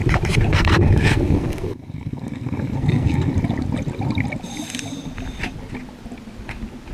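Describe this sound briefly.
Scuba diver breathing through a regulator, heard underwater.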